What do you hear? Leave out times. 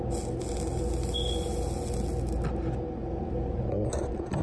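A steady low hum with a few light clicks and taps.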